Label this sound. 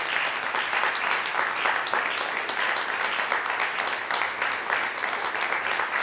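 audience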